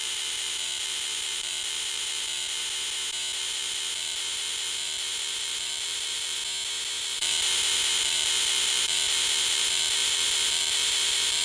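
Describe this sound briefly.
The 'I'm Peppa Pig' voice clip overlaid on itself a huge number of times, merged into a dense, steady drone no longer heard as words.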